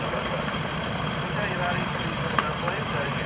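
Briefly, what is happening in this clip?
Steady engine drone under indistinct background voices, with a few short sharp ticks.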